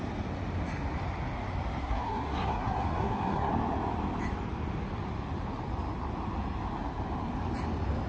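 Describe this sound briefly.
Road traffic circling a cobbled roundabout: cars, buses and motorbikes passing, engines rising and falling in pitch as they accelerate by.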